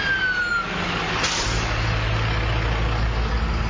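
An emergency vehicle's siren winds down in a falling tone over the first second. About one and a half seconds in there is a short air-brake hiss, and then the heavy vehicle's diesel engine runs with a steady low rumble.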